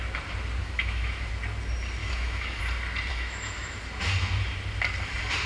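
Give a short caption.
Ice hockey play on an indoor rink: skate blades scraping on the ice and scattered sharp clacks of sticks and puck, over a steady low hum.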